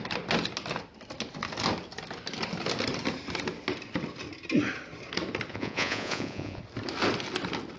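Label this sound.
plastic bag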